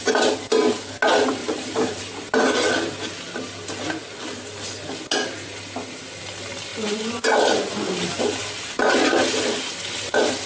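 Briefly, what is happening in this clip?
Beef curry sizzling and frying in a metal pan as it is stirred, with the spoon scraping and knocking against the pan at irregular intervals; the gravy is being cooked down until the beef is dry.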